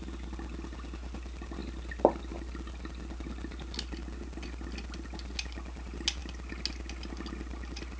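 Water bubbling steadily through a glass dab rig as a long dab hit is drawn through it, with a few sharp clicks, the loudest about two seconds in.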